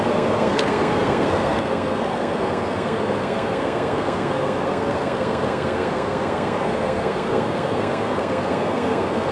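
Steady roar of cockpit and engine noise from a Boeing 737 with one engine running at idle, with a faint click about half a second in. The sound does not rise or whine up, because the start valve of the engine being started has not opened and that engine is not turning.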